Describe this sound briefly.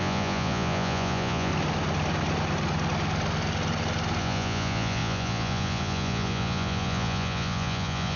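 Fairey Swordfish's Bristol Pegasus nine-cylinder radial engine running at low power while the biplane taxis on grass, a steady propeller-driven drone.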